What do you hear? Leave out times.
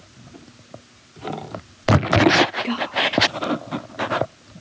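Thumps and clattering knocks of metal crutches and the handheld phone being moved around.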